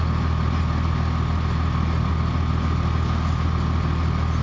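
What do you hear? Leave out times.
Cummins ISC inline-six diesel of a 2002 Blue Bird CS transit bus idling steadily, heard from inside the passenger cabin, with a steady high whine alongside the low engine hum.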